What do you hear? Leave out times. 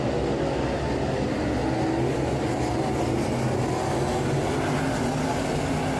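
A pack of dirt super late model race cars' V8 engines running laps together as one loud, steady drone, their pitch slowly rising and falling as the cars circle the track.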